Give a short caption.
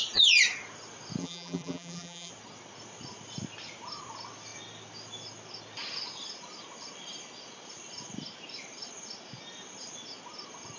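Squirrel calling.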